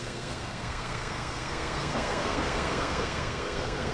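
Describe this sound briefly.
Steady low rumble of busy market background noise.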